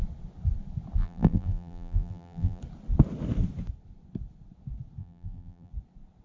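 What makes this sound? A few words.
footsteps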